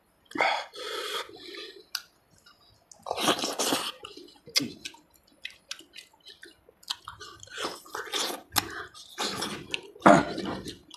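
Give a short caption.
Close-up wet eating sounds: chewing, lip-smacking and sucking on mutton curry and marrow bones. Short irregular smacks run throughout, with a few longer, louder slurps.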